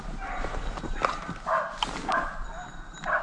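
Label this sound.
dog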